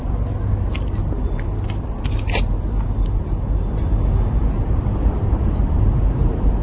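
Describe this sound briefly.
A steady chorus of high-pitched chirping insects, cricket-like, over a low steady rumble.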